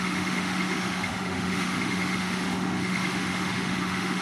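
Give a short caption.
Heavy road-construction machinery's diesel engine running steadily with a constant hum.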